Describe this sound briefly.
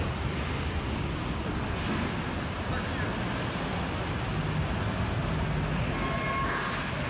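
Steady hall noise at an indoor car show: a low rumble under indistinct crowd voices.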